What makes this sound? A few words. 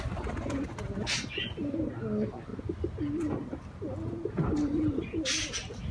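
pigeon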